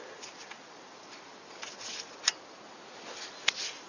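Light scattered clicks and scrapes of a small oil pressure sensor being handled and tried by hand into its threaded port in the engine block, with two sharper clicks past the middle. The sensor is not yet catching its threads.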